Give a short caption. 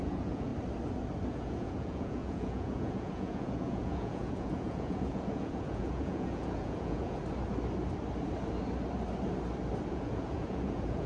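Steady low rumble inside a moving MBTA Orange Line subway car: wheels running on the rails and the car's running gear, even in level throughout.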